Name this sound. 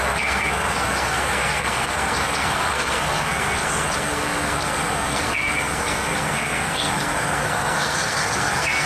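outdoor ambience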